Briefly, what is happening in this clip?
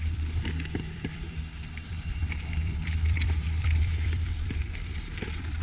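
Mountain bike rolling down a loose gravel trail: a steady low rumble of tyres and wind on the microphone, with scattered clicks and rattles from gravel and the bike.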